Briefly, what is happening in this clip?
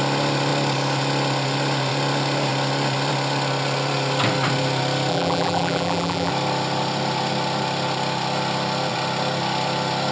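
Ferrari 430 Scuderia's V8 idling steadily, heard from behind at the exhausts.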